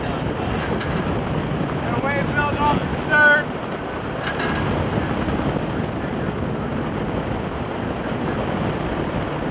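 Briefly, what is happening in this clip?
A Coast Guard boat's engine running under steady power, its low drone mixed with wind buffeting the microphone and sea noise around the hull.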